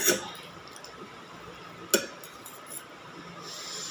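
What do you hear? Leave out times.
Metal spoon and fork clinking against a stainless steel bowl.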